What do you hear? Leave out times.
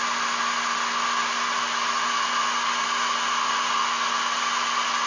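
Sherline CNC mill running a warm-up program: a steady motor whir with its spindle on, while the stepper-driven axes traverse at about 32 inches a minute.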